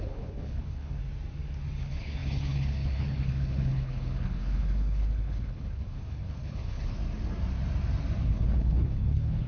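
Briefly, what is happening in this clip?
A car being driven on the road: the engine and tyres make a steady low rumble that swells and eases a little.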